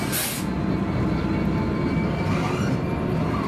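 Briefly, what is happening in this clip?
Class 66 diesel locomotive with its two-stroke V12 engine running as it passes close by, hauling auto ballaster hopper wagons, with wheels rolling on the rails.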